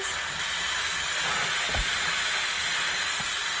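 Handheld hair dryer with a concentrator nozzle running steadily, a continuous blowing hiss as it dries hair. A soft low thump about halfway through.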